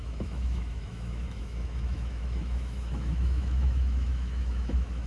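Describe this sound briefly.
Pickup truck carrying a truck camper crawling in four-wheel drive over a rough, rocky dirt track, heard from inside the cab: a steady low engine drone with a few knocks.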